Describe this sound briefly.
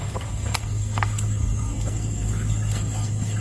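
Crickets trilling steadily at a high pitch throughout.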